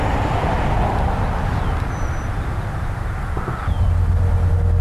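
Outdoor ambience by a pond: a steady low rumble that gets louder about three and a half seconds in, with a few faint, short bird chirps.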